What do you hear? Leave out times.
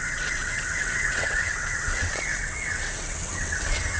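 A bird calling over and over in a rapid series of short, falling notes, over a steady low rumble.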